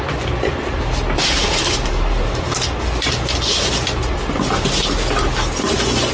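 Gift wrap and ribbon on a wrapped box being handled and pulled at: faint crinkling and rustling with scattered light clicks and taps, a few slightly louder ones spread through.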